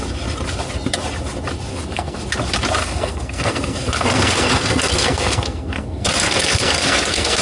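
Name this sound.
paper bag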